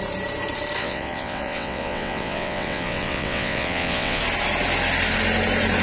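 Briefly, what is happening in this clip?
A motor vehicle passing along the street.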